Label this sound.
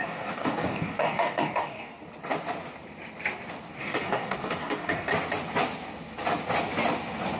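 excavator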